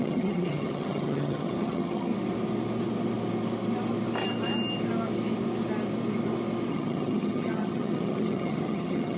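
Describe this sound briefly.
2007 Orion VII diesel bus engine heard from inside the cabin while the bus is under way.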